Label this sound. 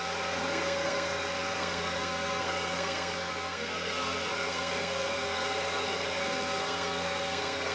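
wood lathe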